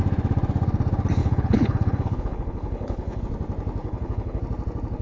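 Royal Enfield single-cylinder motorcycle engine running under way, with its fast, even thump, and a brief knock about one and a half seconds in. The engine gets a little quieter from about two and a half seconds in.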